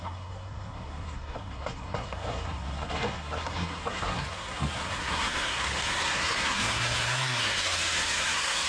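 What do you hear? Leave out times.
4x4 engines revving and labouring through deep mud.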